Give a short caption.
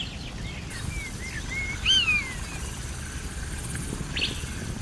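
Forest ambience of wild birds chirping and calling, many short rising-and-falling calls repeating, a few louder ones standing out, over a low steady rumble.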